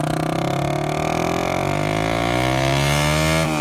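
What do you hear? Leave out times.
Suzuki Raider 150 Fi's single-cylinder four-stroke engine running through an open-pipe exhaust with a Vmax elbow.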